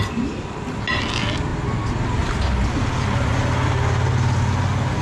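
Two sharp clinks of tableware, then a passing motor vehicle whose low engine hum swells to a peak about three and a half seconds in and fades.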